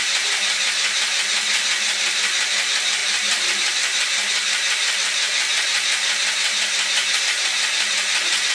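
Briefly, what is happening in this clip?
Steady, even hiss with a faint low hum, unchanging throughout.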